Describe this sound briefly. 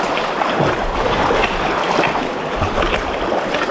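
Muddy river water splashing and sloshing close to the microphone as a hiker moves through deep water, with many small irregular splashes.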